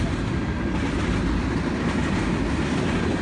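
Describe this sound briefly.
Freight train cars rolling past close by: a steady rumble with the clickety-clack of wheels over rail joints, and a faint thin wheel squeal now and then.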